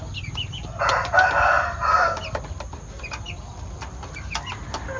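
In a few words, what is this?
chicken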